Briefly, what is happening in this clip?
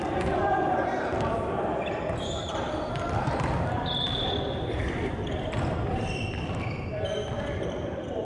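Volleyball play in a large, echoing gymnasium: players' voices calling out and chattering over one another, with repeated sharp thuds of the ball being struck and bouncing on the wooden floor.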